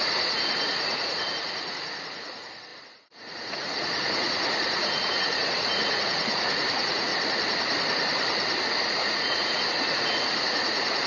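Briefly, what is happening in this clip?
Steady, high-pitched chorus of insects trilling, with a fast even pulsing in the top of the sound.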